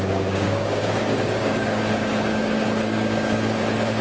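Suzuki outboard motor running steadily at speed, with water rushing in the boat's wake; its pitch rises slightly about a second in.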